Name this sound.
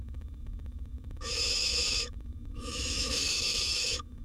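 barn owl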